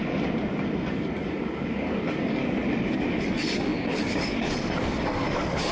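A passenger train passing close by, its coach wheels clattering over the rail joints. In the second half the steam locomotive 34067 Tangmere rolls past close, and the sharp wheel clicks get louder.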